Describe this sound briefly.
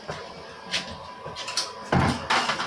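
Tiling work: a string of sharp knocks and clacks.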